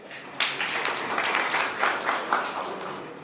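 Audience applauding. It starts suddenly about half a second in and fades out toward the end.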